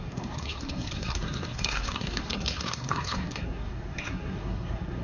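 A drink poured from a small glass into a glass tumbler over ice cubes, splashing and trickling for about three seconds. There is a light click just before the pour and another shortly after it.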